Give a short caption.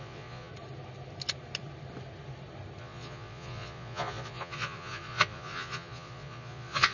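Scattered clicks, taps and light rattles of a smartphone's plastic and metal parts being handled and pressed on a workbench, with rustling of a plastic sheet.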